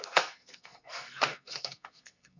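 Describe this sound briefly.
Small cardboard trading-card box being opened and the cards inside handled.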